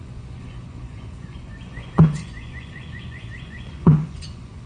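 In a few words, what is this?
throwing knife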